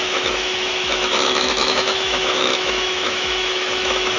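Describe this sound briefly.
Sharp electric hand mixer running steadily on one speed, its beaters creaming butter, sugar and egg yolk in a stainless steel bowl, with occasional clicks of the beaters against the bowl.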